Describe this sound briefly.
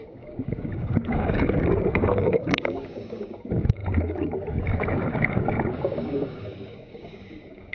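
Scuba regulator breathing heard underwater through a head-mounted camera housing.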